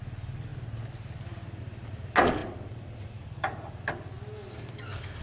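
A steel T-handle tool clacks sharply once, then clicks twice more lightly, as it is worked in the rear of a mini truck, over a steady low hum.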